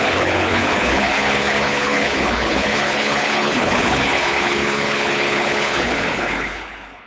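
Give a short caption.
Electric hammer drill boring holes into a wall for wall plugs.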